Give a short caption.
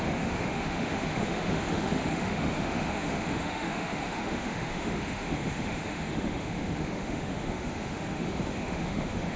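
Ocean surf breaking and washing up a sandy beach: a steady, even rushing noise.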